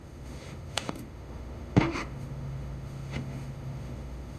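Light clicks and small metallic knocks from handling soldering tools at a circuit board while a pad is tinned with an iron and solder wire. The two loudest come about one and two seconds in, with a few faint ticks after, over a faint steady low hum.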